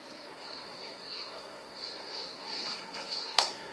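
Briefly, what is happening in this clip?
Birds chirping in the background.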